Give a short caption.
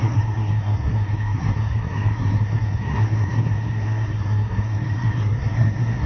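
Electric special rapid train running at speed through a rail tunnel: a steady low rumble of wheels on rail, with a faint steady whine above it.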